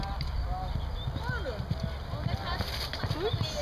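A pony's hooves thudding on a sand arena as it goes past at a brisk pace, a series of irregular dull beats that grows clearer in the second half.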